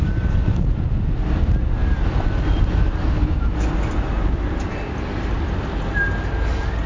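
Wind buffeting the microphone in a steady low rumble, over the engine of a Mercedes O 405 N² city bus pulling in and stopping.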